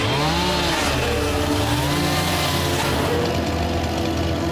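Chainsaw engine revved up and down about three times in a row, each rev a rising then falling whine, then running at a steady pitch for the last couple of seconds.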